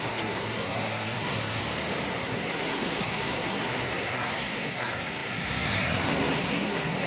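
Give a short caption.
Diesel engine of an Escorts HY12 pick-and-carry crane running, its speed stepping up and down several times as it lifts a bulk bag.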